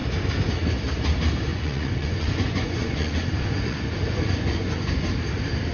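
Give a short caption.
Container flatcars of a long freight train rolling past close by: a steady rumble of steel wheels on rail, with faint clacks as the wheels cross the rail joints.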